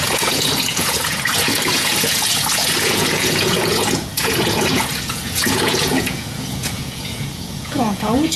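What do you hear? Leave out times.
Laundry being rinsed by hand in a laundry tub under a running tap: water running and splashing as wet clothes are sloshed and squeezed, in irregular surges.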